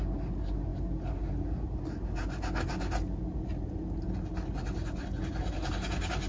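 Paintbrush bristles scrubbing and scratching over a canvas as acrylic paint is spread and blended, in irregular strokes.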